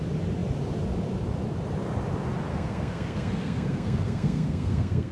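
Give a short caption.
Ocean surf washing onto the beach, swelling a couple of times as waves break, over a steady low rumble of wind on the microphone.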